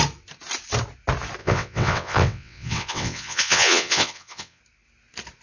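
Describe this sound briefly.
Clear packing tape being pulled off the roll and torn off several times, each pull a short, loud rip.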